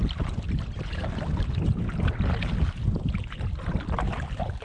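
Wind buffeting the microphone in uneven gusts, over light water noise from a kayak.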